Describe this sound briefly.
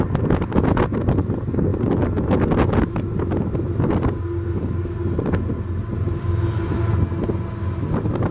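Diesel freight locomotives running across a high steel trestle, a low steady engine drone under heavy wind buffeting on the microphone.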